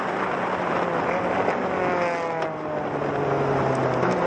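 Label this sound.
race car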